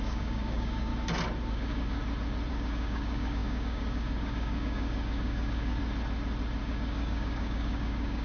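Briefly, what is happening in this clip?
Rollback tow truck's engine idling steadily.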